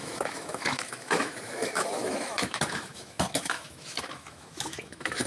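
Skateboards rolling on concrete, with a run of sharp, irregular clacks as decks and wheels strike the ground.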